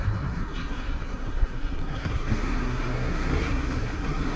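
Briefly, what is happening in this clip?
Honda 250 sport bike's engine and heavy wind rush on a helmet-mounted microphone as the bike slows down and pulls over.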